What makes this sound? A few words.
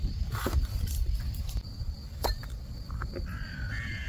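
bird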